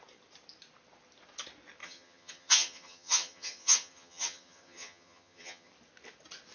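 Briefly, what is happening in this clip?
Close-miked eating sounds of a mouthful of rice eaten by hand: scattered wet chewing clicks and lip smacks.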